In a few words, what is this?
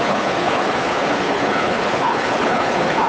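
phone keypad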